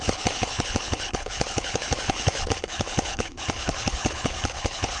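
Airsoft electric gun firing one long full-auto burst: a steady train of sharp clicking shots, about eight a second.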